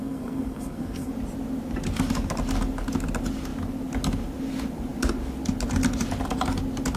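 Typing on a computer keyboard: irregular runs of quick key clicks, over a faint steady hum.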